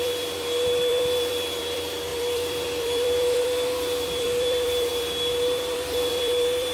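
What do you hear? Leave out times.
Vacuum cleaner running steadily, its wand held against a cat's fur to suck up loose hair and fleas; the motor gives a steady whine over the rush of air.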